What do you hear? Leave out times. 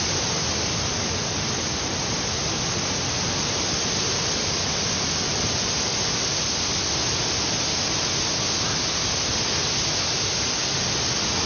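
Kapila Theertham waterfall in flood, swollen by heavy rain: a loud, steady rush of pouring water with a strong hiss.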